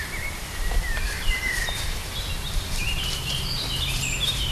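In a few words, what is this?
bird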